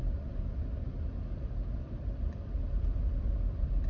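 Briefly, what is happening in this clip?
Car driving slowly, heard from inside the cabin.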